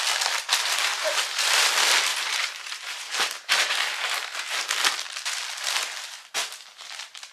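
Packaging crinkling and rustling as a parcel is unwrapped and handled by hand, dying away near the end.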